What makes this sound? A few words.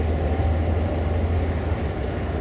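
cricket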